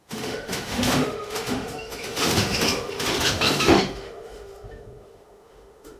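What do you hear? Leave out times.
Budgerigars in a night fright.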